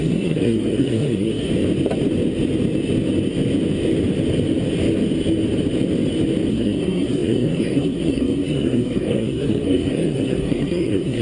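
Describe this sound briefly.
Footplate noise of LNER K4 three-cylinder 2-6-0 steam locomotive No. 61994 working uphill: a loud, steady rumble of the engine and running gear.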